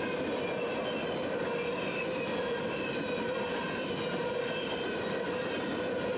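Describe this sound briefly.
Freight train of covered hopper cars rolling past close by: a steady rumble of wheels on rail, with high, wavering squeal tones from the wheels running over it.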